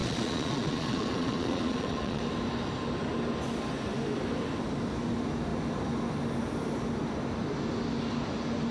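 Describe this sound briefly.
Shinkansen bullet train pulling into the station, its cars rolling past the platform as it slows: a steady rushing noise with a low, even hum underneath.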